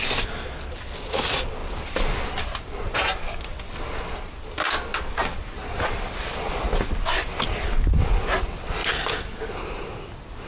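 Intermittent handling noises of hands working around the jetter's engine bay and picking up an oil bottle: scattered light clicks, rustles and knocks, with one sharper click about four and a half seconds in and a dull knock a little later.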